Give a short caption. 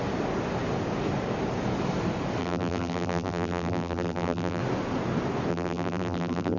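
Steady rushing noise of a ship moving through sea ice, mixed with wind on the microphone.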